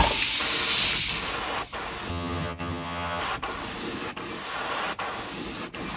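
An airbrush hissing as it sprays transparent brown paint onto a crankbait lure, in short passes with brief breaks a little under once a second. Just after the start, the small air compressor that feeds it stops running.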